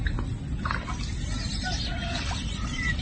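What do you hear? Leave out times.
Outdoor ambience over floodwater.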